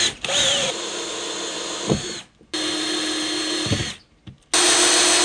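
Cordless drill boring sensor holes through a plastic car bumper cover. It runs in short bursts of about a second and a half, stopping and starting again several times, with a high whine that drops away as the motor stops each time.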